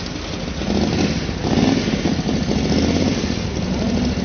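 A vehicle engine running close by, getting louder about a second in and staying up after that.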